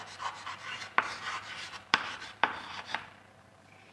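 Chalk writing on a blackboard: scratchy strokes broken by a few sharp taps as the chalk strikes the board, dying down near the end.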